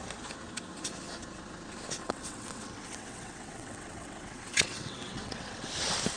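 Boat engine running steadily at low revs, with two sharp knocks a couple of seconds apart and a short hiss near the end.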